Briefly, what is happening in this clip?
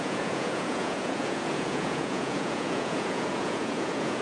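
Fast-flowing floodwater rushing through a flooded subway tunnel: a loud, steady, even rush of turbulent water.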